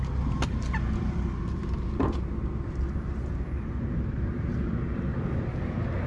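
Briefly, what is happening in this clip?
A machete chopping open a green coconut.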